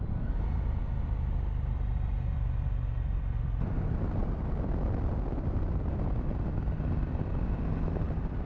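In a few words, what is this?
motorcycle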